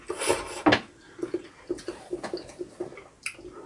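Close-up eating sounds: a wet slurp of glass noodles and broth about half a second in, a sharp click near one second, then steady wet chewing, several soft bites a second.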